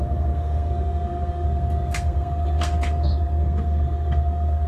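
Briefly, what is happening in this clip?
Locomotive running light along the track, heard from the cab.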